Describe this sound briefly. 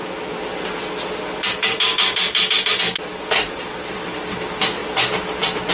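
MIG welder running a weld on a steel plate.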